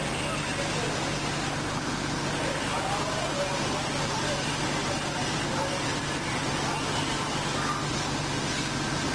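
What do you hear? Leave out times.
Steady din of a working fire scene: a vehicle engine running with a constant low hum under a continuous rushing noise.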